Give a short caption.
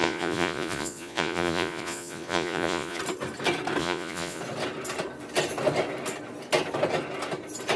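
Metal press in an oil filter workshop forming steel end-plate discs.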